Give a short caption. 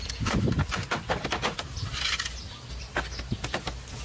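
Hollow knocks and clatter of bamboo poles as a woven bamboo wall panel is pushed and lifted upright.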